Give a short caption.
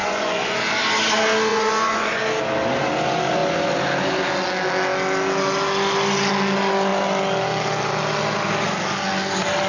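Several Hornet-class stock cars racing around a short oval, their engines running together as a steady drone of overlapping, shifting pitches.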